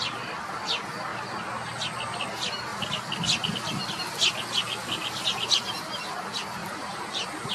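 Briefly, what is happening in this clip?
Small birds chirping in the background.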